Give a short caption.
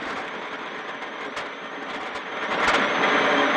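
Four-wheel-drive rally cars at full speed on a dirt stage, engines revving up and dropping back at each gear change as they pass, with gravel spray.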